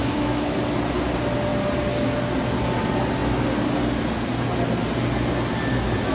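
Steady factory-floor machinery noise: a constant loud hiss with a low hum and a few faint steady tones under it.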